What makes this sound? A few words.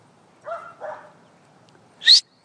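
dog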